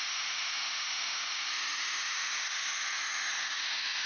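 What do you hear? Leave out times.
Steam hissing from a homemade propane-fired boiler built from a coil of copper tubing: a continuous hiss that holds steady throughout.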